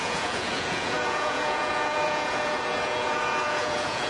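N scale model freight train rolling past on the track, a continuous running noise of its wheels and motors. A steady chord of horn-like tones sounds from about a second in until about four seconds in.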